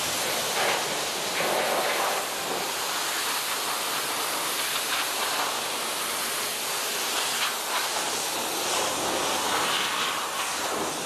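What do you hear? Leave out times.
High-pressure water jet from a pressure-washer lance spraying onto a car's bonnet: a steady hiss that shifts a little as the jet sweeps across the panel.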